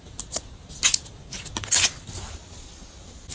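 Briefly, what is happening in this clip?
Sticky slime being pressed and stretched by hand while things are mixed into it, making scattered sharp clicks and crackles.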